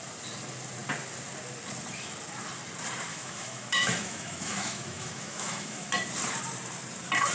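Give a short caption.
Sliced ridge gourd and chicken masala frying in an aluminium pot, sizzling steadily while a steel spoon stirs it.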